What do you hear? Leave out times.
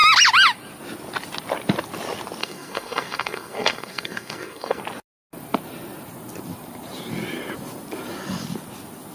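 Squeaker inside a plush dog toy squeezed by a Labrador's jaws.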